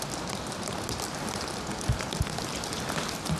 Dripping eaves at 삼화사 (Samhwasa)
Circum-ambulation of Samhwasa temple during a rainfall. Mureung Valley, East Coast of South Korea. Although the close-by river is audible, this building is far from any main roads and avoids traffic sound disturbance.
Donghae-si, Gangwon-do, South Korea, 6 October